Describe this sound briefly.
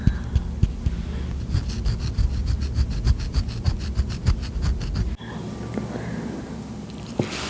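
Long fingernails tapping and scratching on crystal-geode bath bombs close to the microphone: a rapid run of sharp clicks.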